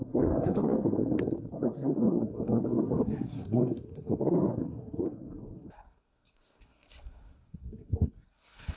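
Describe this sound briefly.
Paddling a kayak.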